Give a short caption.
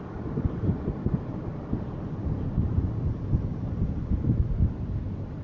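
A car rolling slowly along a dirt road: a steady low rumble of tyres and engine, with wind buffeting the microphone.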